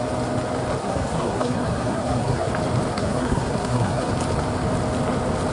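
Pickup truck rolling slowly along a campground road, heard from inside the cab: a steady low engine and tyre noise with a faint constant hum and a few small ticks.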